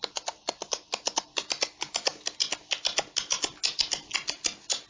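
Mouth mimicry of several horses galloping: a run of sharp clicks imitating hoofbeats, sparse at first, then quickening into a dense, louder clatter.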